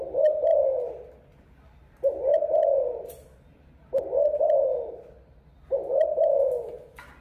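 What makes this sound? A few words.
spotted dove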